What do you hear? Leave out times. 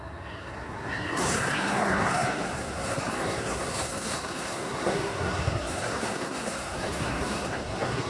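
An Amtrak train led by an ACS-64 electric locomotive passes through the station at speed.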